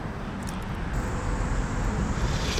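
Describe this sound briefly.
Steady low rumbling background noise.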